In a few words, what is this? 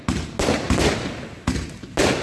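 fireworks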